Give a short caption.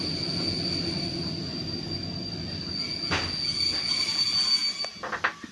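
Train coming to a stop, heard from inside the carriage: a steady rumble of the running gear with a steady high-pitched squeal of the wheels under braking.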